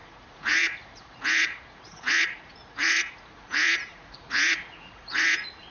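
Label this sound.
duck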